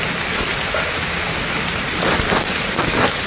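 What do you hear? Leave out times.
Steady hiss of falling rain.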